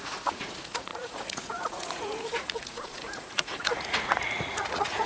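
Chickens clucking and calling in short, moderately quiet bursts, with scattered light taps and rustles among them.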